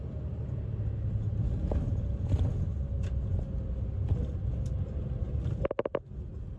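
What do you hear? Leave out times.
A route bus running, heard from inside the cabin: steady low engine and road rumble.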